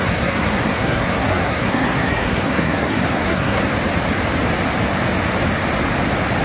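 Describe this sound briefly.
Whitewater rapids of the Deschutes River rushing in a steady, loud wash of noise.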